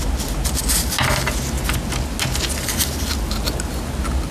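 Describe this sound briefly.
Small brass and steel lighter parts handled on a workbench.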